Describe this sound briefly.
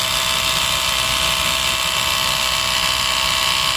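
Split-Ender Pro 2 split-end trimmer running steadily as it is drawn along a section of hair, a small electric motor with a steady whine.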